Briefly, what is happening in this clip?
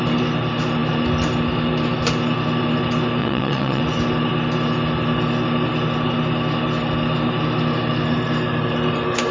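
Plastic stylus scratching and tapping on a toy magnetic drawing board.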